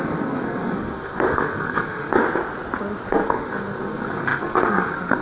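Tennis rackets striking the ball in a rally: sharp pops about a second apart, five in all, the first the loudest, over a low steady crowd murmur.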